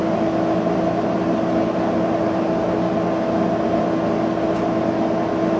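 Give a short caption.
Steady electrical or appliance hum with a faint hiss, holding several constant pitches.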